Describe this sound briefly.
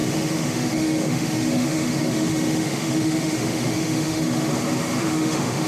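Inside the driver's cab of a 1962-series NMBS classic electric multiple unit running along the line: a steady mechanical drone with a low hum of several steady tones over wheel and rail noise.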